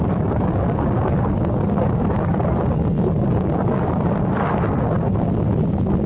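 Airbus A320neo jet engines at low taxi power as the airliner turns on the runway: a steady, loud rumbling hum, mixed with wind buffeting the microphone.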